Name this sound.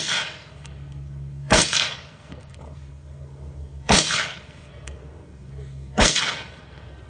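gunshot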